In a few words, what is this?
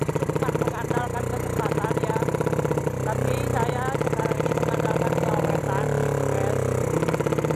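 motorcycle engine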